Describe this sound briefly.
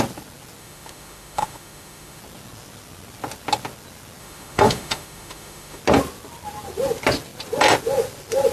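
Sparse, faint clicks and knocks from a motherboard and soldering iron being handled.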